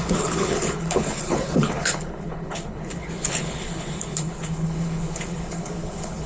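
A few sharp clicks and taps from small objects being handled on a workbench, the loudest about one and a half seconds in, with a couple of fainter ones later, over a steady low hum.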